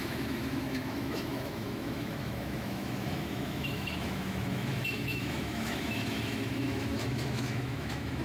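A puri deep-frying in a large wok of hot oil over a gas burner: a steady low roar under the sizzle of the oil, with several light metallic clicks of the skimmer against the wok.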